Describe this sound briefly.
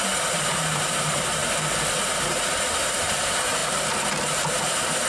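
New Matter MOD-t 3D printer running as it starts printing: its motors drive the print bed back and forth under the hot end in a steady, low mechanical hum, with a few light clicks.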